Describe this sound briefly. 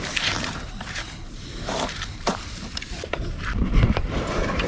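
A toddler playing in a plastic sandbox: sand scraping and shifting under small hands, with irregular taps and knocks of plastic toys.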